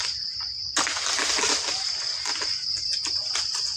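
Steady high insect chirring. From about a second in it is joined by a run of rustles and short scraping strokes as a long-pole harvesting sickle (egrek) is worked against an oil palm's fruit bunch and fronds.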